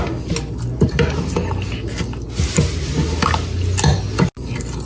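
Metal spoon stirring rice batter with grated vegetables in a glass bowl: wet squelching broken by several sharp clinks of the spoon against the glass.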